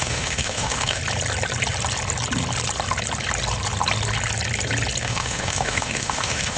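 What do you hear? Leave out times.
A steady trickling, water-like hiss, even and unbroken throughout.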